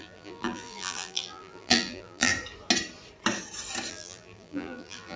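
Close-up eating sounds of pasta taken with a spoon from a stainless steel plate: a run of short, sharp clicks and smacks, about two a second, from the spoon on the plate and from chewing.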